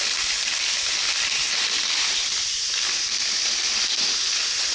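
Plastic instant-noodle packet crinkling and rustling in the hands, with a few sharper crackles over a steady background hiss.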